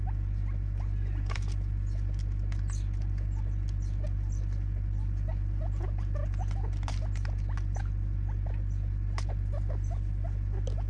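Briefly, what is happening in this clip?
Francolins pecking seed from a plastic bottle feeder: many small, irregular taps and clicks, a few sharper ones among them, over a steady low hum.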